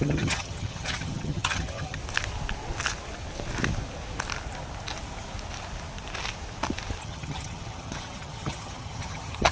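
Footsteps of a person walking on a dirt footpath, each step a short scuff at a walking pace, over a low steady rumble.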